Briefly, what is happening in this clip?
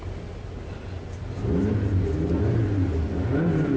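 A vehicle engine accelerating.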